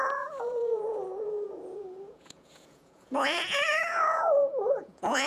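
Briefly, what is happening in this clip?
A man's voice imitating two cats fighting: drawn-out, wavering caterwauling yowls.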